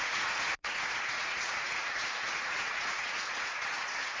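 Audience applauding loudly, with a brief break in the sound just under half a second in.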